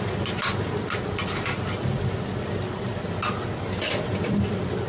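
Cornflour-thickened gravy bubbling at the boil in a pan, with scattered sharp light pops and clicks: several in the first two seconds and two more near the end.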